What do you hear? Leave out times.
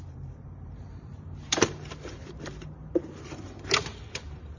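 Drawers of a steel US General roll-cart tool cart sliding open and shut, with hand tools clacking and rattling inside: a string of sharp clicks and clatters, a few louder knocks among them.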